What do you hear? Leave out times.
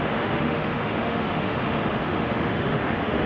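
Steady city street traffic noise.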